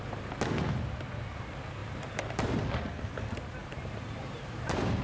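Aerial firework shells bursting: three loud booms, about half a second in, midway and near the end, each followed by a long rolling rumble, with a few smaller cracks between them.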